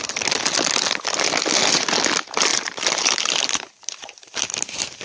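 Plastic packaging bag crinkling as it is handled and torn open around a boxed ceiling-mount chime strobe. The steady crackle breaks off a little before three and a half seconds in, and a few shorter rustles follow.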